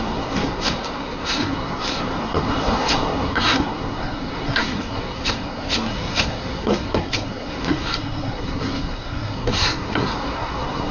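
Kitchen knife slicing through cabbage leaves held flat on a thick round chopping block: rasping cuts with irregular light clicks and knocks of the blade against the block.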